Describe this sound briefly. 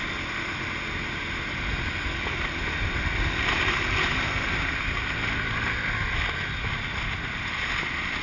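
Wind rushing over the microphone on a moving motorbike.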